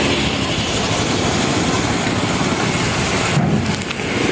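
Motorcycle riding slowly, a steady loud rumble of its engine mixed with wind noise.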